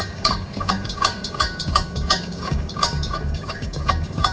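Light metallic clicking, about three clicks a second and unevenly spaced, as a gas hose's hand-wheel fitting is screwed counterclockwise onto an LPG gas bottle's valve.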